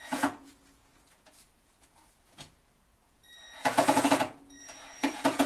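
Cordless impact driver hammering as it backs out Phillips-head screws: a short burst near the start, then two rapid rattling bursts of about a second each near the end.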